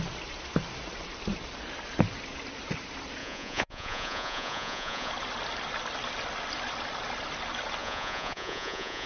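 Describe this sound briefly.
Gorge brook running steadily, its water rushing and trickling.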